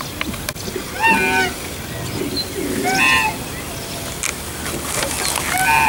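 A bird calls three times, about two seconds apart. Each call is short and rises slightly, then falls in pitch. A few faint sharp clicks are heard between the calls.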